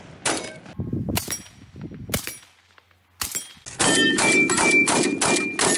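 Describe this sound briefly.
Rifle fire from several guns in turn. Scattered single shots come first.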